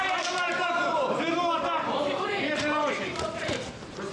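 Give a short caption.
Men's voices shouting in a large hall over crowd noise during a boxing bout, calls rising and falling in short bursts.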